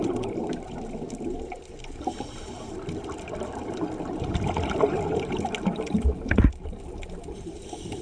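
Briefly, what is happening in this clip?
Scuba regulator breathing underwater.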